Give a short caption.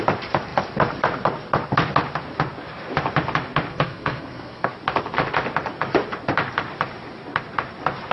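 Chalk tapping on a chalkboard as Chinese characters are written stroke by stroke: quick runs of sharp taps broken by short pauses.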